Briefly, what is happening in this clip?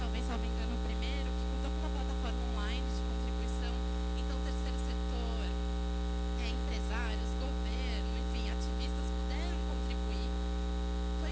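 Loud, steady electrical mains hum: a constant low drone with a stack of overtones that does not change.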